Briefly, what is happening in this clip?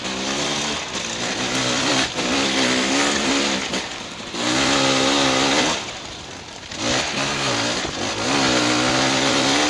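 Dirt bike engine revving up and down over and over as the rider works the throttle on a rough, climbing trail, with a couple of short lulls where it drops back.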